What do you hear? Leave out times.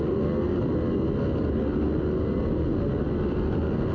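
Several twin-cylinder racing motorcycles running at high revs, their engine notes rising and falling in pitch as they accelerate and shift.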